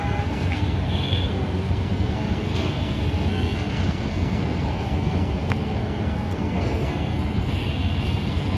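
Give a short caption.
Distant city traffic noise: a steady low rumble, with a few short, faint high tones here and there.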